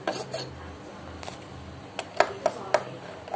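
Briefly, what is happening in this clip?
Plastic Lego bricks and small plastic pieces being handled and set down on a wooden table: irregular sharp clicks and knocks.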